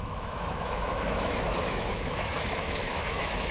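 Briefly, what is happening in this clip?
The 22644 Patna–Ernakulam Superfast Express passing at speed a few metres away: a loud, steady rush of coaches with wheels clattering over the rail joints.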